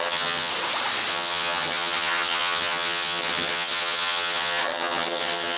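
Steady rushing of running water, with a few faint high chirps about half a second and three and a half seconds in.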